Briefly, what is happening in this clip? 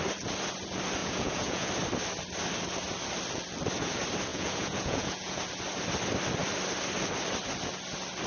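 Polaris Rush Pro-R two-stroke snowmobile riding along at steady speed, its engine drone under heavy wind rush on the microphone.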